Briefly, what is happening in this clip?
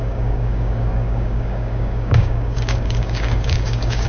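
A low steady hum, with small clicks and rustles of a trading card being handled and turned in the fingers.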